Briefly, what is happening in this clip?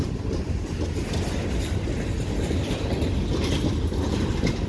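Freight train cars (covered hoppers and gondolas) rolling past, with a steady rumble and wheel clicks and clatter over the rail joints.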